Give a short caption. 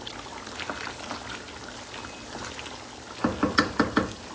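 Pork and chicken adobo simmering in a granite-coated pan: a steady bubbling sizzle with scattered pops.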